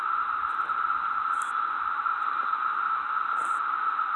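Steady chorus of cicadas (locusts), an unbroken droning buzz, with a few short, high chirps over it.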